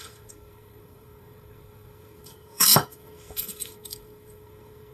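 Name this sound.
knife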